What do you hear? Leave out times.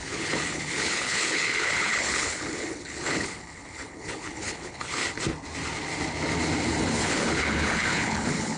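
Soapy car sponge squeezed and wrung by hand in thick lather.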